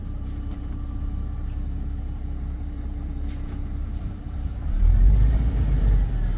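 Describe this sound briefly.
Diesel engine of a tandem-axle dump truck running as the truck manoeuvres.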